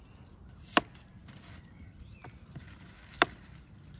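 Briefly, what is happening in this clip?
Kitchen knife knocking on a wooden cutting board as vegetables are cut.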